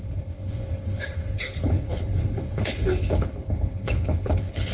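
A steel spoon mashing boiled toor dal and jackfruit seeds in a pressure cooker pot, with irregular clinks and scrapes of the spoon against the pot's metal sides.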